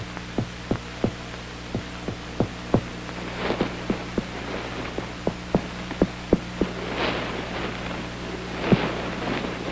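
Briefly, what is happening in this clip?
A feverish child's heartbeat, heard close up as the doctor listens at the chest.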